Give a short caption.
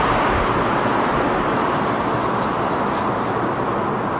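Small songbirds calling.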